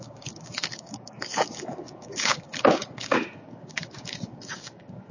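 Trading-card pack wrapper being torn open and crumpled by hand: a run of sharp crinkling crackles, loudest in the middle.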